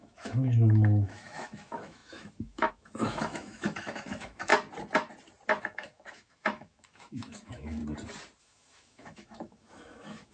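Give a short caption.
Clicks, knocks and scraping of hands working at parts inside an opened iMac to free the stuck logic board, with a knit sleeve brushing close to the microphone.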